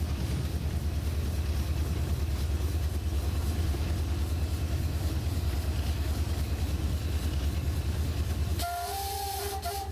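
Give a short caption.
Diesel locomotive engine running steadily, heard from inside the driver's cab.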